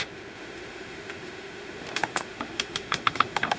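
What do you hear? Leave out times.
Quick light clicks and taps of small hard plastic toy pieces being handled, in several bursts, over a steady low hum.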